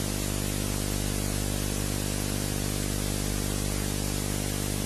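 Steady electrical mains hum with a faint hiss over it, unchanging throughout: the empty soundtrack of a silent black-and-white film excerpt.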